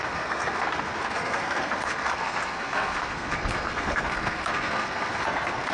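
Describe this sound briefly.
Heavy rain mixed with hail: a steady hiss of rain with hailstones striking hard surfaces as scattered sharp ticks, a few louder ones standing out.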